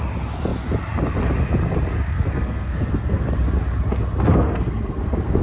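Strong wind buffeting the microphone, a dense low rumble, with scattered knocks from the freight train's tank cars standing or creeping on the siding.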